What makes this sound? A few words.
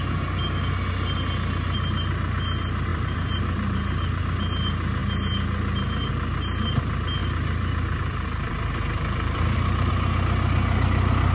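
tractor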